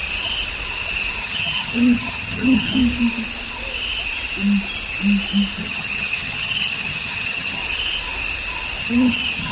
Tsendze Rustic Campsite, Kruger Park, South Africa - Dawn Chorus
First sounds of day. Ground Hornbills, Hippos and much more. EM172's on a Jecklin Disc to SD702